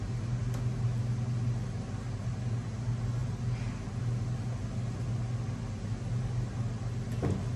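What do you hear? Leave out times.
Steady low machine hum of commercial kitchen equipment.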